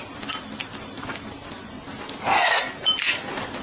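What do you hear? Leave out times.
Large cooked red shrimp being peeled by hand close to a clip-on microphone: the shell and legs crackle, snap and tear in quick small clicks. A handful of louder crunching, wet bursts of biting and sucking at the meat stand out among them.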